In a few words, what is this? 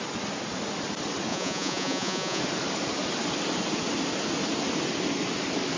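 stream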